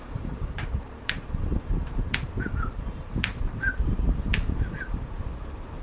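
Sharp clicks, about six spaced unevenly over some four seconds, with short faint high chirps after a few of them, over a steady low rumble.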